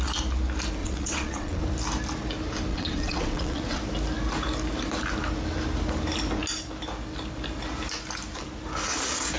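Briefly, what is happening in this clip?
Close-miked eating: chopsticks clicking and scraping against a glass plate in many short, irregular taps, mixed with wet chewing of saucy boneless chicken feet, over a steady low hum.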